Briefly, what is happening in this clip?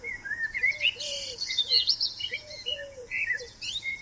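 Birdsong ambience: high chirps and twitters over a low two-note call that repeats again and again.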